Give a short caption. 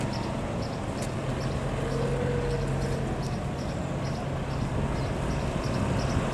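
Steady road-vehicle noise, engine and tyre noise of a car on the road.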